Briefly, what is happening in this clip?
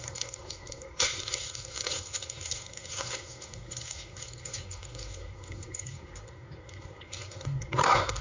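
Small clear plastic bags crinkling and tearing as they are handled.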